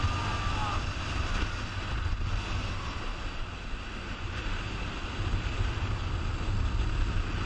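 Heavy wind buffeting on the microphone of a camera riding along at racing speed on a downhill skateboard, over the steady rush of skateboard wheels rolling on asphalt.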